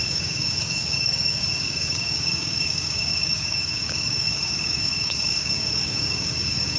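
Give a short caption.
Steady outdoor background: a continuous high, even whine typical of insects, over a low rumble.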